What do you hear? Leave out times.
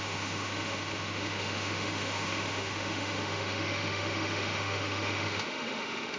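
Small wood lathe's electric motor running steadily with a low mains hum while a rag rubs oil onto the spinning bird cherry bowl.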